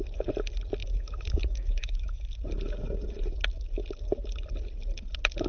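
Bubbling, gurgling water: irregular small pops and ticks over a steady low rumble.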